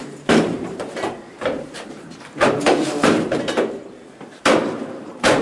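About six heavy blows struck against a wooden door at uneven intervals: a forced entry, with police officers trying to break the door in.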